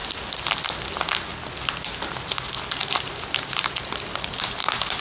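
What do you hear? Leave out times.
A packaged brush being handled, its wrapping crinkling in a dense, irregular run of small crackles.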